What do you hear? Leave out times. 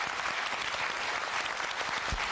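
Studio audience applauding steadily, a dense wash of many hands clapping.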